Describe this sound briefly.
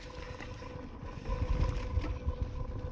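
Mountain bike descending a dirt trail at speed: wind rush on the helmet camera and knobby tyre noise rise and fall with speed, broken by short knocks and rattles as the bike goes over bumps, over a faint steady hum.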